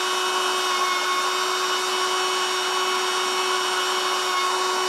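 Homemade hair dryer (a small motor-driven fan in a tube) running steadily, blowing air up out of the tube: an even hum with a rush of air.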